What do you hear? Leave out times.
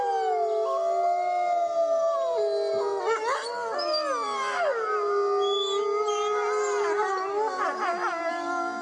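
A wolf pack howling in chorus: several long howls overlap without a break, each sliding up and down in pitch.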